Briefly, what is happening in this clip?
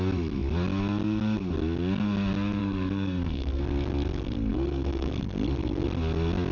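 Dirt bike engine heard from on board while riding, revving up and down over and over as the rider works the throttle and shifts gears.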